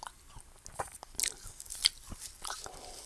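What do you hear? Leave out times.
Close-miked eating sounds of a person spooning ice cream from a paper cup with a plastic spoon: irregular wet lip smacks, spoon clicks and chewing.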